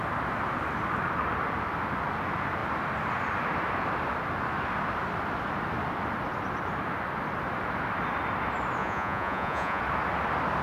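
Steady rumble of a train approaching slowly along the tracks, growing a little louder near the end, with a few faint bird chirps.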